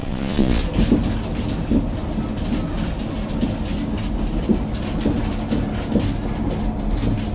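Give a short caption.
Inside the rear compartment of a moving ambulance: steady road and engine drone with constant rattling and clattering of the loose fittings in the cabin.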